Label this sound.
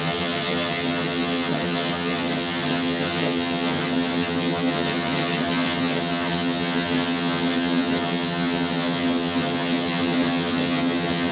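lathe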